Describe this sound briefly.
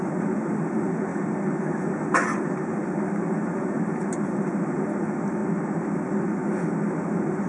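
Steady low rumble inside the cabin of a Boeing 757 airliner taxiing on idling engines.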